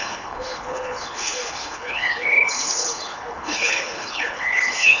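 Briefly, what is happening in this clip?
Songbirds singing and chirping in many short calls that rise and fall in pitch, over a steady background hiss.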